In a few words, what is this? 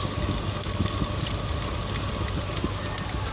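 wood fire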